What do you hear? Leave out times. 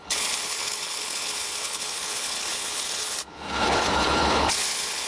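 A handheld electric power tool working on steel: a high motor whine in a run of short passes.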